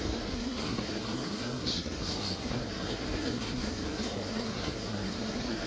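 SEPTA Route 10 subway-surface trolley, a Kawasaki light rail car, running on its rails with a steady rumble and hum, a few light clicks, and brief high-pitched wheel squeals about one and a half seconds in.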